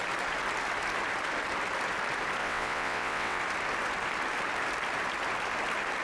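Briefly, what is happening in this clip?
Large concert audience applauding.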